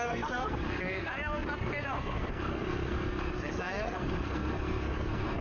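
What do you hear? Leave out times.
Motorcycle engine running steadily as the bike rides along, with voices talking now and then.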